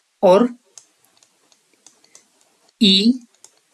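Two short spoken words with faint, irregular light clicks between them, from a stylus tapping on a writing tablet while handwriting.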